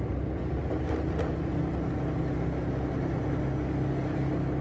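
Motorcycle engine running at a steady cruising speed while riding, with road and wind noise over it.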